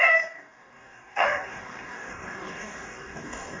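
Scottish terriers vocalizing in play: a short high yip right at the start, then a single sharp bark about one and a half seconds in.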